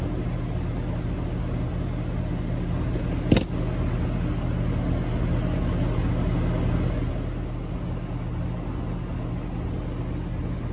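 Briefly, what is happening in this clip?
A steady mechanical hum.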